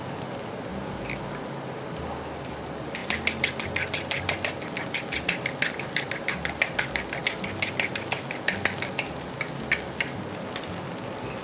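Eggs being beaten in a small bowl, the utensil clicking rapidly against the bowl's sides from about two and a half seconds in until near the end, over a steady low hiss from the stove.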